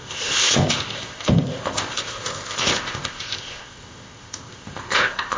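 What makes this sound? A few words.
handling noise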